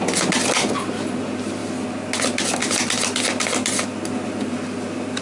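Oracle cards being handled and shuffled: a few light clicks about half a second in, then a quick run of card flicks lasting about a second and a half in the middle.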